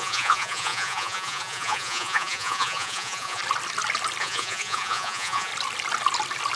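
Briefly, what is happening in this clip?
Small forest creek trickling faintly, a steady burble of many tiny splashes.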